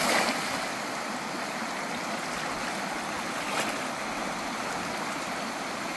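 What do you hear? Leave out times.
Steady rushing of a shallow stream.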